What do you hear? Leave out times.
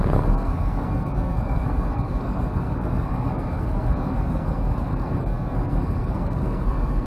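Cabin sound of a 1995 Toyota Land Cruiser Prado driving at steady speed: a constant low rumble from its 3.0-litre four-cylinder turbo diesel, mixed with road and tyre noise.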